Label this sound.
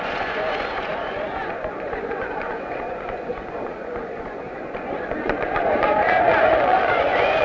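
crowd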